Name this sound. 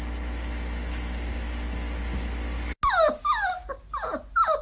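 puppy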